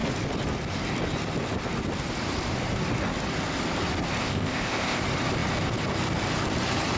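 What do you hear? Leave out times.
Coach bus engine pulling hard up a steep climb, heard up close with wind buffeting the microphone.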